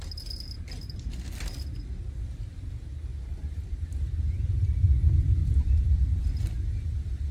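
A low, deep rumble that swells to its loudest about halfway through and then fades again, with a few faint clicks near the start.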